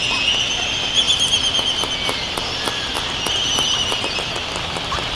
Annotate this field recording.
Sand Island ... Midway Atoll ... open lavalier mics ... bird calls ... laysan albatross ... white terns ... black noddy ... bonin petrels ... canaries ... background noise ...